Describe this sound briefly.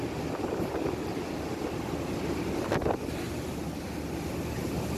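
Gale-force wind buffeting the microphone in uneven gusts, over a steady rush of wind and rough sea.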